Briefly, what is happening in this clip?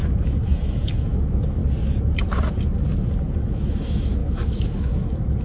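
A person eating close to the microphone: biting and chewing.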